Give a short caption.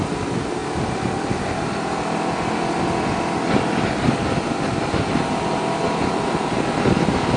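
Can-Am Ryker three-wheeled motorcycle cruising.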